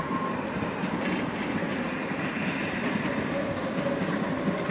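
Narrow-gauge NG/G16 Garratt steam locomotive NG.87 and its coaches running slowly into the station, with a steady rumble of wheels on rail and a faint wheel squeal.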